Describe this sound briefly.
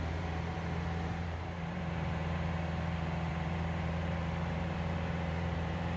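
Long-tail boat's inboard engine running at a steady speed under way, with the hiss of water and rain.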